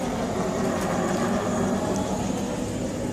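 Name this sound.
vehicle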